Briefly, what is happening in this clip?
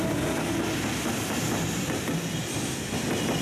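Freight train's container wagons rolling past as the train pulls into the station, wheels clattering over the rail joints in a quick rhythm, with high squealing from wheels and brakes over a steady rumble.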